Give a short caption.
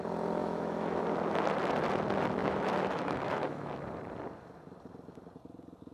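Off-road vehicle engine running under changing throttle, its pitch rising and falling as it climbs the trail.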